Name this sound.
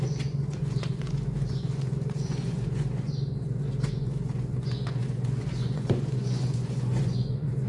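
gym chalk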